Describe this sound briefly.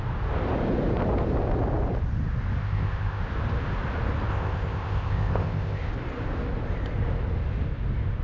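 Steady outdoor street noise with a heavy low rumble of wind on the microphone, heard while riding an electric scooter through city traffic. A few louder passing vehicle sounds swell up.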